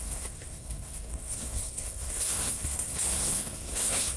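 Footsteps in flip-flops crunching on loose crushed-stone gravel, the steps louder in the second half.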